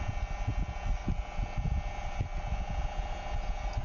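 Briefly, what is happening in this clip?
Cordless hair clipper with a 1.5 mm guard running steadily as it cuts short hair, giving a constant hum, under a louder rough, crackling low rumble.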